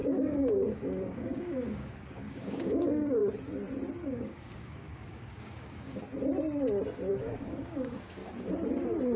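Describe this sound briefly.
Fantail pigeon cooing.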